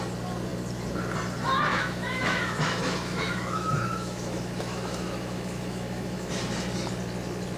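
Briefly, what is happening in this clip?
A steady low hum runs throughout.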